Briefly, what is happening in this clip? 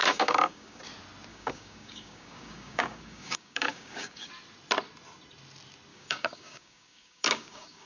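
Elm boards and panels knocking and clattering against one another as they are lifted and set down: about twenty sharp wooden knocks at irregular intervals, some in quick pairs.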